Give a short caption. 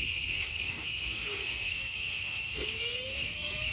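Steady high chorus of insects in the background, with a toddler's faint short vocal sounds now and then.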